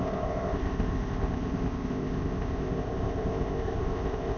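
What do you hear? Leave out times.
Yamaha R6 inline-four through an SC Project exhaust, pulling away from low revs and accelerating up through the gears. Four quick upshifts break the note, and in each gear the pitch climbs slowly.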